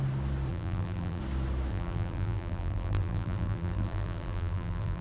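Yamaha 200 outboard motor running at a steady pitch under way, with the rush of wake water along the hull.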